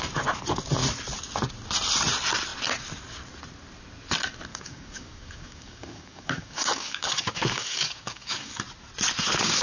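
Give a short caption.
A sheet of A5 copy paper being folded by hand on a tabletop: irregular rustling and scraping strokes as fingers slide along the paper and press the creases flat, with short quiet pauses between folds.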